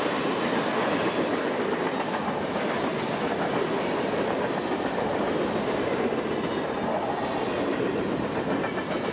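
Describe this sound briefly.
Covered hopper grain cars of a freight train rolling past: a steady clatter of steel wheels on the rails, with repeated clicks as the wheels cross rail joints.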